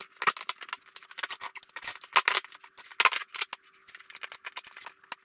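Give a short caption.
Wood strips and steel bar clamps being handled on a workbench during a glue-up.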